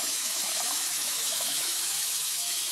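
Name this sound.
running water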